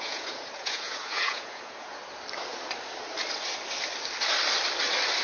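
Leaves and vines rustling as vegetables are snipped from a climbing plant with scissors and handled into a wicker basket, with a few sharp clicks and a louder burst of rustling about two-thirds through.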